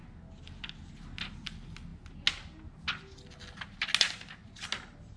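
Clear plastic screen-protector film crackling and clicking as it is flexed and its thin liner peeled off by hand, in irregular snaps, the loudest about two and a half seconds in and a cluster about four seconds in.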